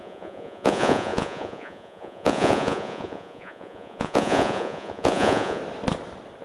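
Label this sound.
firework cake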